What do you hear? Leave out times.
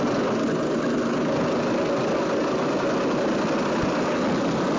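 Go-kart engine running hard at racing speed, heard from on board the kart, loud and steady throughout.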